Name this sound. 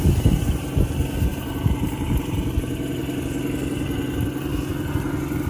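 RC car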